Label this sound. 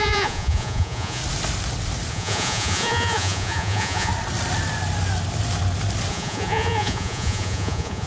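goat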